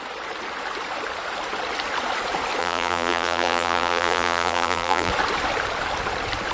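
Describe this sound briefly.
Running water splashing steadily, as from a cascading garden fountain.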